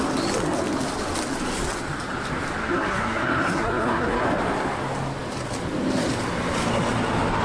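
Road traffic on the adjacent street: a steady hum of cars, swelling as vehicles pass about three seconds in and again near the end.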